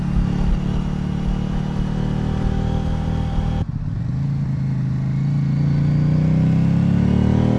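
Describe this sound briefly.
CFMOTO Ibex 800T's parallel-twin engine running through a Leo Vince slip-on exhaust with the baffle removed.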